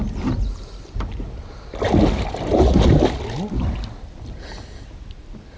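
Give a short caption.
Water splashing and sloshing around a musky held in a landing net at the side of the boat, in a few irregular bursts.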